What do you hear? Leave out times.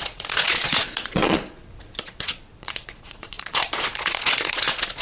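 Foil wrapper of a Super Dragon Ball Heroes gummy-and-card pack crinkling in the hands as it is handled and pulled open, in two spells of crackling.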